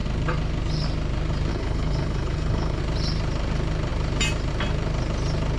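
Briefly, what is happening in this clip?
An engine or motor running steadily, with a constant low hum.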